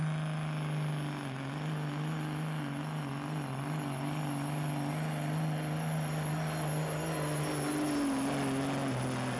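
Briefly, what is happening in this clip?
Semi truck's diesel engine running flat out under heavy load while pulling a weight-transfer sled.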